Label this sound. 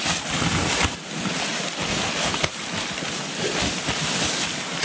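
sleeping bag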